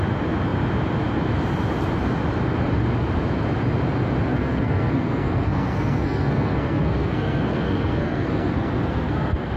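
Steady low outdoor rumble with no distinct events, and one brief click near the end.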